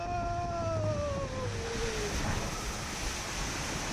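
Water rushing under an inflatable tube sliding down an enclosed water slide, with wind on the microphone. A rider's long held yell sits over the rush, then falls in pitch and dies away about one and a half seconds in.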